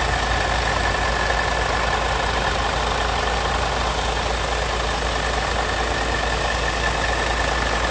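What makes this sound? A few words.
truck engine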